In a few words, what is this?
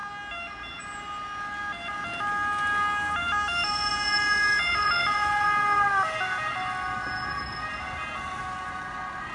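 bus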